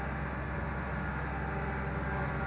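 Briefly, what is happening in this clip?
John Deere combine harvester's diesel engine running as the machine drives slowly away.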